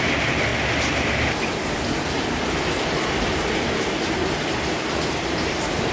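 Gas stove burner hissing steadily under a stack of charcoal briquettes, cutting off sharply about one and a half seconds in; after that, a steady patter of rain.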